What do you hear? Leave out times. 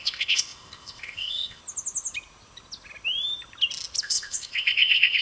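Common nightingale singing.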